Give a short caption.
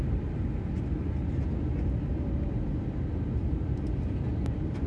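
Cabin noise of an Airbus A320-233 in flight, heard from a window seat beside the wing: a steady, even rush of airflow and IAE V2500 turbofan engine noise, heaviest in the low rumble.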